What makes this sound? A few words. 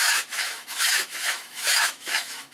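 hand plane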